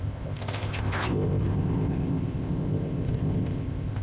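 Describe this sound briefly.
Old four-wheel-drive Chevy pickup's engine pulling under load up a steep dirt-and-grass grade in two-wheel drive.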